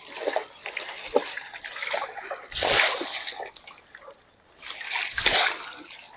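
Water dripping and sloshing off a mesh shrimp trap net as it is hauled out of the river and handled, with two louder splashy swishes about two and a half and five seconds in.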